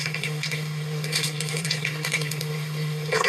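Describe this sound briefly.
A spoon scraping and clicking against the inside of a rice cooker's inner pot as sticky cooked glutinous rice is dug out, in irregular short clicks and scrapes over a steady low hum.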